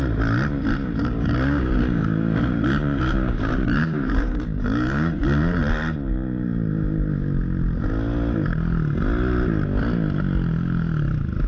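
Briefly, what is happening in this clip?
Race ATV engine revving hard, its pitch rising and falling over and over with throttle and gear changes as the quad is ridden over a rough dirt trail.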